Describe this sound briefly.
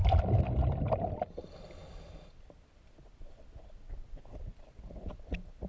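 Underwater knocks and clicks of hands and a tool working at a boat's propeller shaft to change the zinc anode, heard muffled through water.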